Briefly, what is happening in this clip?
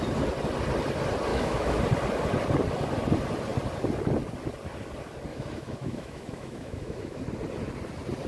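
Ocean surf breaking and washing up the beach, mixed with wind buffeting the microphone.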